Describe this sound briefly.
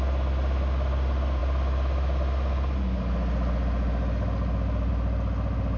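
Small passenger ferry's engine running under way, a steady low drone heard from on board with water rushing along the hull.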